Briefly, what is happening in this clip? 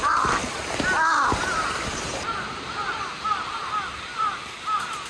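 Crows cawing.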